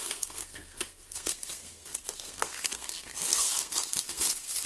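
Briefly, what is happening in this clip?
Clear plastic shrink-wrap film crinkling and tearing as it is slit and pulled off by hand, a dense run of crackles.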